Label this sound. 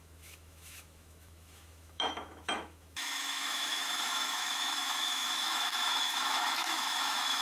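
milling machine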